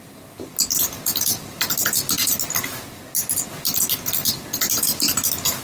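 Typing on a computer keyboard: quick runs of key clicks starting about half a second in, with a brief pause about halfway through.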